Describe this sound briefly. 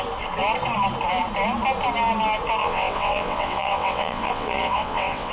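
A flock of birds calling and chattering continuously, with many wavering, overlapping calls.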